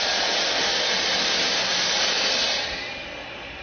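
A steady hiss, like rushing air, that fades down to a quieter hiss about two and a half seconds in.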